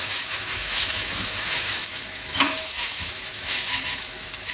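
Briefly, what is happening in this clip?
Breaded pork cutlets sizzling steadily in hot sunflower oil in a frying pan, with a few light clicks of a metal fork against the pan as the cutlets are turned.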